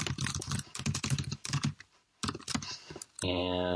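Typing on a computer keyboard: a quick run of keystrokes, a short pause about two seconds in, then a few more keys. Near the end a drawn-out spoken "uh".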